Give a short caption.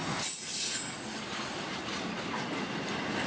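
Empty coal train's freight cars rolling past close by, a steady rumble and rattle of wheels on rail with high-pitched wheel squeal coming and going.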